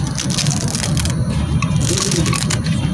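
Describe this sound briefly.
Knife slicing through a hand-held bunch of fresh coriander, with no cutting board: short crisp crunching cuts that come in a few quick clusters.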